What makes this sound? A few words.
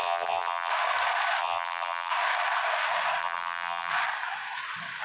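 frying pan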